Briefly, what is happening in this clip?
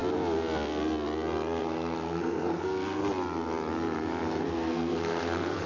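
Several autocross sprint car buggies racing on a dirt track, their engines revving high and overlapping, pitch rising and falling as they accelerate through and out of a corner.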